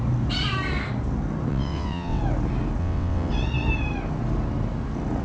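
Kitten meowing three times in short high calls, the second one sliding down in pitch.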